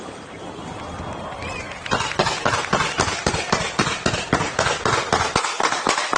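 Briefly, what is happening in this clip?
Fireworks display's closing barrage.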